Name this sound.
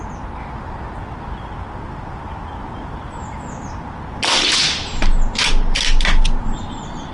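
air rifle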